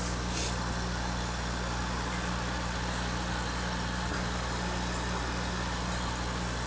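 Aquarium air pump humming steadily while its air stone sends a stream of bubbles through the water, giving an even hiss; a couple of faint ticks.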